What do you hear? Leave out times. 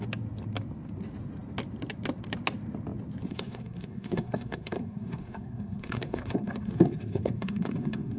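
Clear plastic toy packaging and its cardboard backing being handled and opened, crinkling with sharp, irregular clicks and snaps.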